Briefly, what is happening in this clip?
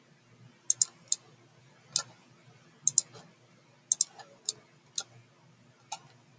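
Computer mouse clicking.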